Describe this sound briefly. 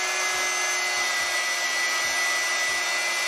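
Electric router starting up and running at full speed with a steady high whine, its bit cutting a groove along the crack in a Corian countertop.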